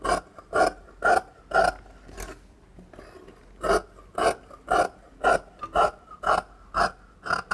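Large tailor's shears cutting cloth, snipping steadily about twice a second with a pause of about a second partway through; the sound cuts out abruptly near the end.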